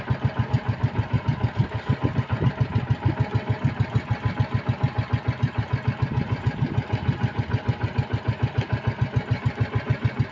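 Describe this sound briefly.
Small outrigger fishing boat's engine running steadily with a fast, even putter.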